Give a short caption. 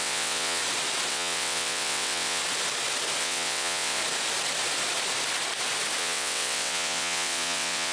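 Waterfall pouring into a plunge pool: a steady, loud rush of falling water.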